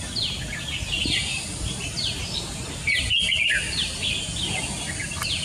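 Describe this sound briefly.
Birdsong.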